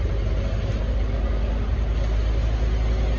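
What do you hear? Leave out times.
Scania OmniCity bus on the move, heard from inside the passenger saloon: a steady low drone of diesel engine and road noise, with an engine tone that fades and returns a few times as the bus's speed changes.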